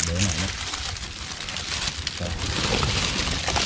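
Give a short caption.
Dry leaves and brush rustling and crackling as hands work around a shrub rooted in a rock crevice.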